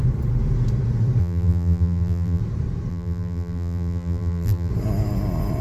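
Car on the move heard from inside the cabin: a steady low engine and road rumble.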